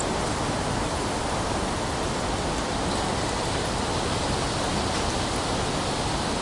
The wind in the trees. Birds busy. Definitively more than two, maybe four, more?
The calmness. The waves of winds coming and going. It´s not warm, but neither cold. Good I have a jacket on. That tree in the middle, why has it that leaning pole? The common fields behind. Children must love it here. But not today. There´s a plane in the sky. With people. Where do they come from? Tourists, going to the high mountains? Focused listening, global listening. I lose my focus often. It is calm and safe here. More warm inside of course, but I will come back there soon. Good with the air here in Jämtland. Breathing the air from the mountains. Good. Keep doing it. Listening. Recording. Now waves again. Am I at the sea? The crow reminds me not. But definitely calm waves. Of wind. In the trees.